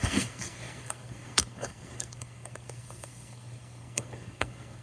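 A few faint, irregular clicks and taps of a small die-cast Hot Wheels mini monster truck being handled and picked up off a tabletop.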